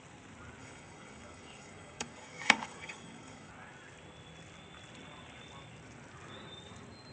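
Metal spoon clinking against a metal cooking pot while spreading fried chicken over rice: two sharp clinks about two and a half seconds in, the second louder, over a faint steady hiss.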